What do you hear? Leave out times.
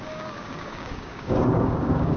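Steady rain.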